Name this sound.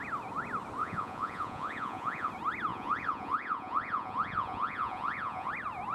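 police siren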